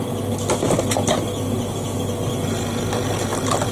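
A few light clicks and taps of makeup containers being handled while searching for a foundation bottle, over a faint steady low hum.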